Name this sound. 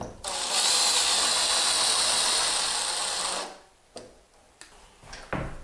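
cordless drill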